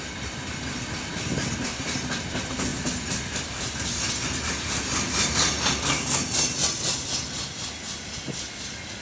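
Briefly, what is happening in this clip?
Freight train of open-top gondola wagons rolling past at speed behind a 3ES5K 'Ermak' electric locomotive: a steady rumble of steel wheels on rail with clickety-clack as the bogies cross the rail joints, coming in quick runs of clicks that swell and fade as groups of wagons go by.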